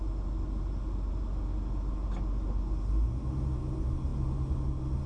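Inside the cabin of a moving 1958 Chevrolet Bel Air: its 283 cubic-inch V8 and the road noise make a steady low rumble. The engine note rises about three seconds in and grows louder near the end.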